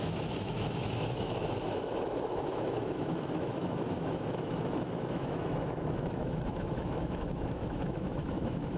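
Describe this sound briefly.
Belanger Freestyler automatic car wash heard from inside the car: a steady rush of water and foam being sprayed onto the body.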